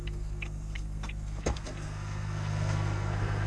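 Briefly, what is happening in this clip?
Truck diesel engine running steadily, heard from inside the cab.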